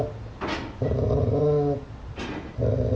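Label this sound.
dog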